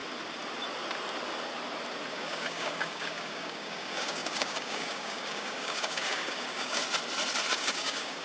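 Steady outdoor background noise, with light scratchy clicks and rustles joining in from about four seconds in.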